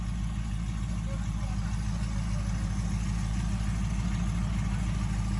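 Engines of a supercharged Jeep Grand Cherokee Trackhawk and a twin-turbo Ford F-150 idling at a street-race start line: a steady deep rumble that swells slightly louder over the few seconds.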